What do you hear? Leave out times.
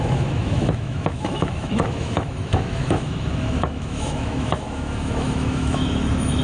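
Meat cleaver chopping roast pork on a thick round wooden chopping block: sharp chops in quick runs of several strokes with short pauses between them, over steady street traffic.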